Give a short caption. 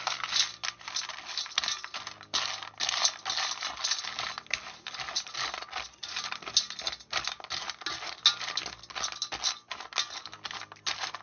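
A plastic spoon stirring dry kibble and canned wet dog food together in a stainless steel bowl: a dense, continuous clatter of kibble pieces and the spoon scraping and knocking against the metal.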